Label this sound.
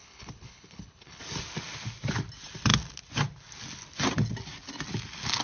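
slime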